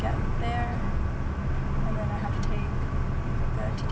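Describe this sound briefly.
Steady low rumble of a bus in motion, heard from inside the passenger cabin.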